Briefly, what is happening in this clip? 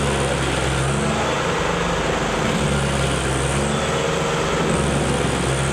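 Carlton 7015 stump grinder running under load as its cutter wheel grinds a stump into chips.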